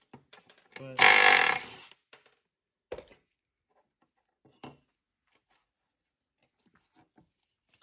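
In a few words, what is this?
impact driver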